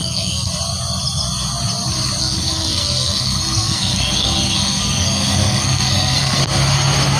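Outdoor ambience with faint insects and birds, under a low steady drone that grows louder throughout, and one sharp click about two-thirds of the way through.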